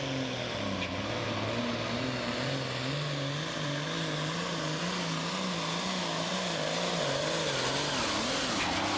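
Diesel engine of a Case Agri King hot stock pulling tractor running hard under load on the sled, its pitch wobbling up and down about twice a second. Near the end the engine drops off and the pitch falls, with a high whistle falling away.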